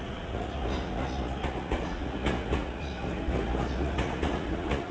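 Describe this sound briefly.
E257 series electric train running past close to the platform, its wheels clacking over the rail joints in rapid clusters of clicks. A faint whine sits underneath.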